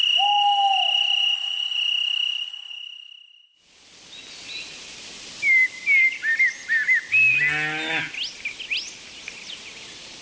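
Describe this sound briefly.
Night insect chorus, a steady pulsing cricket trill, with three short low hooting calls.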